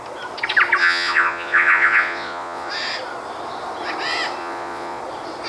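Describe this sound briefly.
Wild birds calling in a tree.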